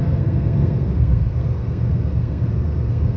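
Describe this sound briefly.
Diesel engine of a Volvo 8700 bus running, a steady low rumble heard from inside the bus.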